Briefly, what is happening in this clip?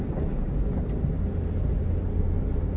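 A car driving, heard from inside the cabin: a steady low rumble of engine and tyre noise.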